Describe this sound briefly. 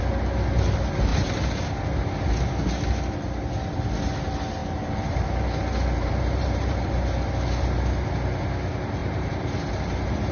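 Scania OmniCity single-deck bus under way, heard from inside the saloon.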